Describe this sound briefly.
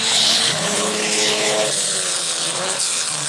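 Race engines of 2000cc-class stock car cross cars running hard.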